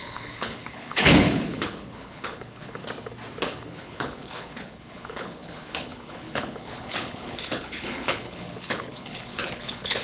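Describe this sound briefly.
Keys jangling and clicking at an apartment door, with the knocks of the lock and handle being worked and the door opening.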